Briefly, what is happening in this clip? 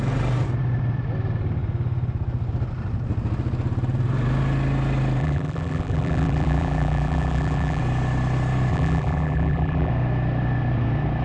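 Quad bike (ATV) engine running steadily under way, heard from the rider's seat over a dirt track.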